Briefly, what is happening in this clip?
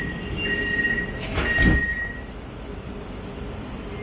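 Hyundai Rotem metro train heard from inside the carriage.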